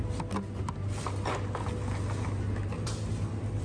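Plastic blister packs of die-cast toy cars crinkling and clicking in the hand as they are handled and turned, a few short sharp crackles, over a steady low hum.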